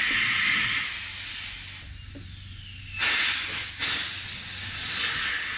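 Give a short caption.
Compressed air from a shop air hose hissing into a vintage Bedford truck's air brake booster under test, in five long blasts with short pauses between them.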